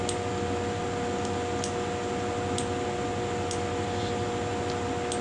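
A steady hum with a few faint, sharp clicks spread irregularly through it, from clicking on the computer while editing.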